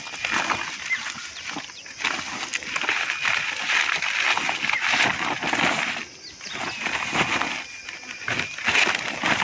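Woven sack rustling faintly as it is lifted and handled, with a few faint, thin high calls from the wild boar piglets inside.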